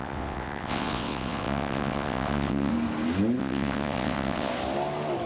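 A car engine accelerating hard, its revs rising and dropping several times, over road traffic noise.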